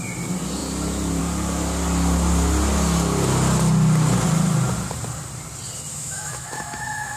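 An engine passes by, swelling to its loudest about three and a half seconds in and then fading away. A little later a rooster crows once, faintly, for about a second and a half.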